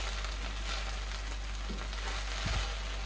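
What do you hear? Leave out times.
Hot rice in a pot on the stove giving a steady faint sizzle as a wooden spoon stirs it.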